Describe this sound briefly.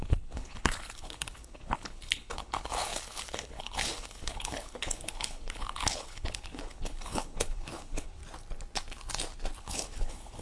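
Close-up mouth sounds of biting and chewing a crusty round filled bread: repeated crunching and crackling of the crust with wet chewing between bites.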